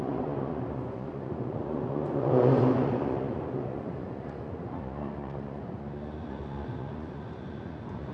Soundscapes > Urban
Evening on a street in downtown Portland. Various traffic, busses, and trains pass by as well as occasional pedestrians. Overall not a ton of activity, a quiet evening.